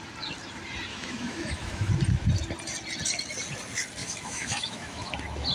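Footsteps and light clicking while a small dog is walked on a leash over grass and asphalt, with a few louder thumps about two seconds in.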